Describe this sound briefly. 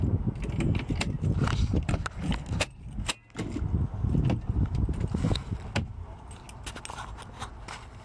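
Handling and movement noise: irregular clicks, light rattles and knocks over a shifting low rumble, as a phone is moved about while filming.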